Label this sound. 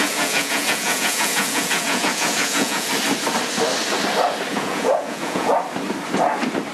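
steam locomotive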